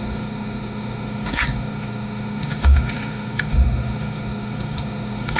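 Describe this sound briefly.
Scattered computer keyboard presses and mouse clicks, singly and in small groups with pauses.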